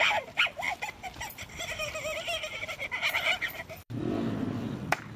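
Monkey-like screeching, a rapid series of high, wavering hoots, which breaks off suddenly about four seconds in. A couple of sharp clicks follow near the end.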